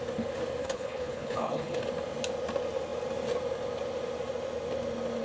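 Small cooling fan running inside a homemade bench power supply case: a steady hum with an even rush of air. A few light clicks from the case being handled.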